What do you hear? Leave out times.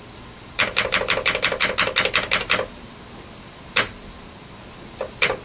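Keys of a freshly repaired Commodore 128 keyboard clicking as they are tested. There are two single taps.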